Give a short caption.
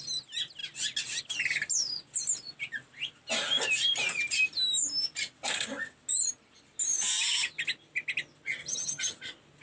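Hill blue flycatcher (tledekan gunung) singing.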